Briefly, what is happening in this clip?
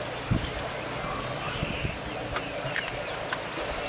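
Sri Lankan elephant feeding in shallow marsh water: irregular low thumps and sloshes as its trunk pulls up grass. A few faint bird chirps and a steady high-pitched hum run behind it.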